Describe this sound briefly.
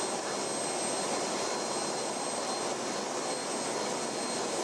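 Hammer RC model jet turbine running at a steady speed: a loud, even jet roar with a thin high whine over it.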